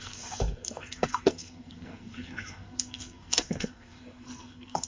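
Hands working a plastic tub of slime and pulling the slime out: a scatter of small plastic clicks and soft squelches.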